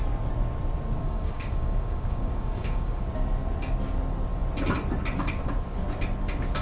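Hand-cranked vertical sausage stuffer being worked: scattered clicks and knocks from the crank and piston, sparse at first and coming thick and fast from about four and a half seconds in, over a steady low hum.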